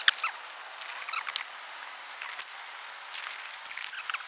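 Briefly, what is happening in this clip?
Rustling and small crackling clicks from hands handling masking tape and a paper stencil on a car tyre.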